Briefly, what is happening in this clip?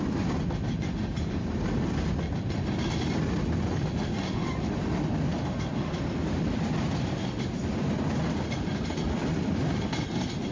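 Freight cars of a passing train (tank cars, covered hoppers and boxcars) rolling by at close range.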